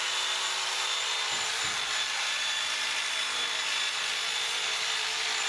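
Corded electric sheep-shearing handpiece running steadily: a motor whine with a hum beneath, as the cutter works through the fleece.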